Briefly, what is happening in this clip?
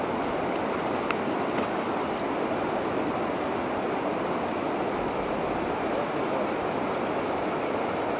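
Steady rush of running water.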